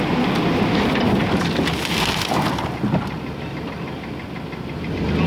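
Chevrolet GMT400 pickup's engine running as it reverses, with a stretch of clattering and scraping about a half to two and a half seconds in as it brakes hard and its load of old plywood and boards slides back off the tailgate onto a brush pile. The engine goes quieter afterwards and runs louder again near the end.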